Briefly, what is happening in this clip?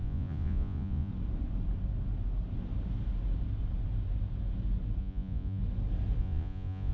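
Car driving on a rain-wet road: a steady low rumble of engine and tyre noise.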